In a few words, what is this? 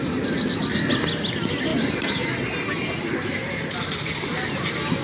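knock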